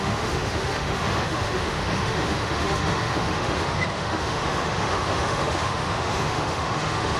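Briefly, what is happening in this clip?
Diesel-electric WDM-3A locomotive's multi-tone horn sounded in one long blast whose pitch drops as it goes by. After the horn stops, the express's coaches roll past with a steady rumble and clickety-clack of wheels over the rail joints.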